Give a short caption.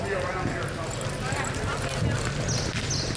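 A horse's hooves on the dirt floor of an indoor arena, irregular hoof thuds as the horse moves off from a walk into a lope, over a steady low hum.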